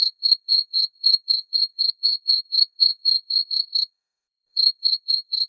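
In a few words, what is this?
cricket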